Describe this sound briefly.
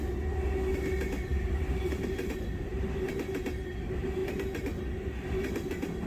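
Freight train of tank cars rolling steadily past close by: a continuous rumble of steel wheels on rail.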